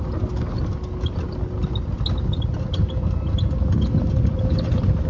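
Open tourist vehicle in motion: a steady low rumble of its motor and wheels on the road, with a faint steady whine over it.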